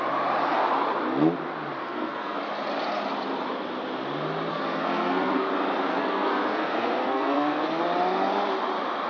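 A line of older cars driving past one after another, engines accelerating over tyre and road noise. About one and a half seconds in, one car passes close with a quick rise and fall in engine pitch, and later another engine climbs steadily in pitch as it accelerates.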